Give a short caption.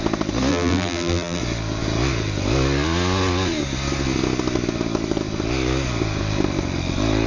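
Honda CRF250X dirt bike's single-cylinder four-stroke engine under way, its pitch rising and falling again and again as the throttle is opened and shut.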